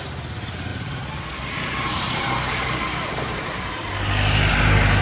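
Motorbikes and scooters passing on a street, with a steady low engine hum and one vehicle swelling past midway. Near the end the traffic suddenly gets louder and closer.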